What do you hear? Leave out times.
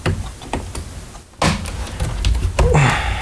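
Irregular clicks and taps of hard plastic as a screwdriver pries at the stiff snap-in clips holding down a Roomba 650's faceplate, which are refusing to release.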